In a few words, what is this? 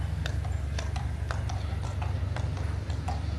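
horse hooves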